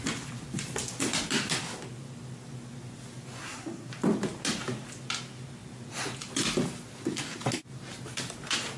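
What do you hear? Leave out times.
Two Great Danes moving about and playing on a hardwood floor: irregular clicks and knocks of claws and paws on the boards, with a few heavier thumps, over a steady low hum.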